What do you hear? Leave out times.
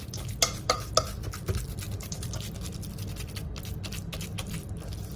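Kitchen utensils and bowls being handled during home baking.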